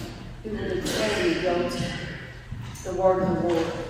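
A woman's voice reading aloud over a microphone.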